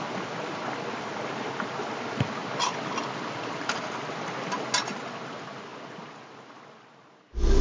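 Stream water running steadily, with a few light clicks and taps, fading out near the end. Just before the end, a short, loud burst of noise cuts in.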